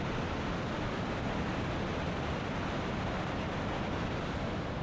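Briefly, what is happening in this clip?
Fast-flowing floodwater churning in waves, a steady even rush.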